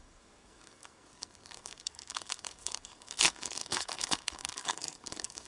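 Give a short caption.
A hockey trading-card pack's wrapper being torn open and crinkled by gloved hands.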